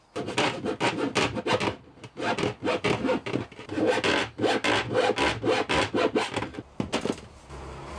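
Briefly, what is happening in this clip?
Cordless drill boring cable holes through a thin metal panel.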